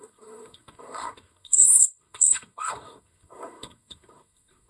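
Baby squirrel crying in a string of short, pitched calls, with two loud, very high-pitched squeals about two seconds in.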